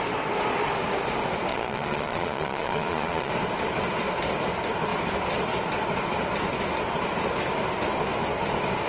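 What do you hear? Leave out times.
Container freight train hauled by two electric locomotives passing close by: a steady, loud rumble and clatter of wagon wheels on the rails.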